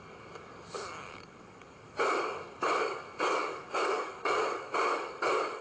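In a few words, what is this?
train bell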